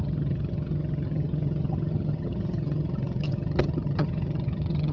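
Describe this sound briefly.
A small boat engine running steadily.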